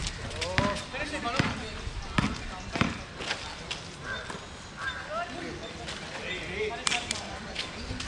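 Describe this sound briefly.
A basketball bouncing on an asphalt court.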